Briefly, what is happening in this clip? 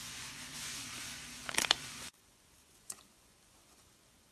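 Crisp plastic crinkling and crackling as a tea package in a clear cellophane bag is handled, with a few sharp crackles over a low steady hum.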